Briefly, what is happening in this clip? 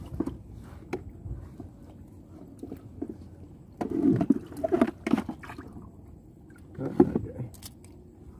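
Irregular scraping, light knocks and clicks of things being handled.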